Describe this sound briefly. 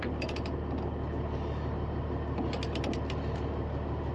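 Ratchet chain binder being worked by hand.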